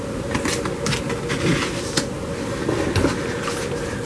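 Tarot cards being handled and shuffled: faint, light card snaps and rustles at irregular intervals.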